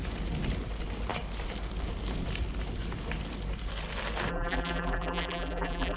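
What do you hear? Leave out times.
Wind rumbling on the microphone during a bike ride, over a constant crackling rolling noise scattered with sharp ticks.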